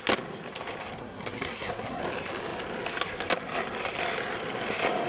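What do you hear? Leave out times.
Skateboard wheels rolling over rough asphalt, a steady gritty rumble, with a few sharp clacks of the board.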